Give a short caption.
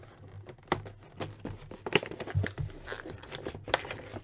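An action figure's blister package being opened by hand: tape peeling, cardboard tearing and a plastic tray crinkling, with irregular clicks and knocks.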